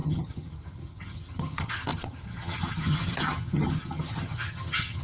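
A sprocker spaniel making short sounds close by, over a steady low hum. A cluster of sharp clicks comes around one and a half seconds in, and a louder short sound about three seconds in. Paper towel is torn off a roll as it starts.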